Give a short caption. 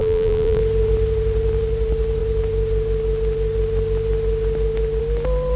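Electrical hum on a film soundtrack: a low steady hum with a pure tone above it that steps up in pitch several times.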